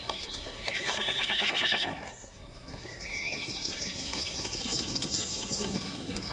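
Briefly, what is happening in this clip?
Morning countryside ambience: many birds chirping, with rapid repeated trills.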